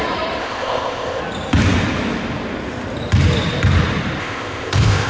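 A basketball bounced five times on a wooden sports-hall floor: one bounce about one and a half seconds in, then two quick pairs. Each is a sharp thump echoing briefly in the hall, the free-throw shooter's dribbles before the shot.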